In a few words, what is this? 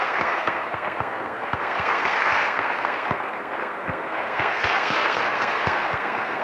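audience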